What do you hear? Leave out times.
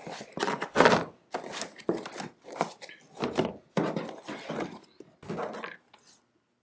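Cardboard boxes and packaging being unpacked by hand: irregular thuds, knocks and scrapes as boxes are lifted out and set down on the counter, with rustling of the paper and plastic wrap.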